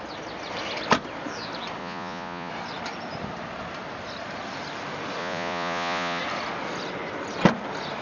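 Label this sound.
car tailgate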